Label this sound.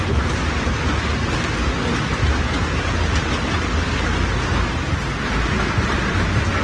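rain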